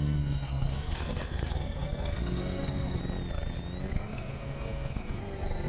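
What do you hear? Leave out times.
Ford Sierra RS Cosworth rally car's turbocharged 2.0-litre four-cylinder heard from inside the cabin, revving up and down hard through the gears on a gravel stage, with a high turbo whistle rising and falling with the revs over the steady rumble of the engine and gravel.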